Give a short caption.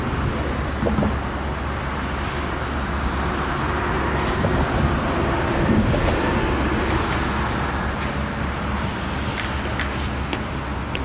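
Outdoor construction-site ambience: a steady rumble of heavy machinery and road traffic with occasional short knocks.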